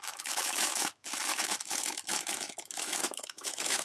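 Clear plastic kit bag crinkling in a run of bursts, with a short break about a second in, as a plastic sprue of model wheel rims is slid out of it.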